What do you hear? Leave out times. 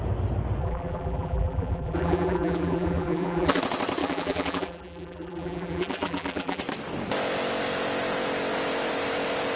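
Machine-gun fire from shipboard guns, among them an M134 rotary minigun, in a run of long bursts with short breaks between them.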